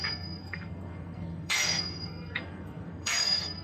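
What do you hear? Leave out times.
Hand forging: hammer blows on a wooden-handled tool held against a red-hot iron bar on the anvil.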